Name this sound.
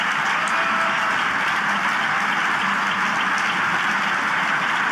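applause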